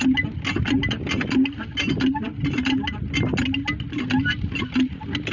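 Engine-driven well pump running with a rhythmic clatter of several knocks a second and a squeak about twice a second, while it is being primed with water and is not yet drawing.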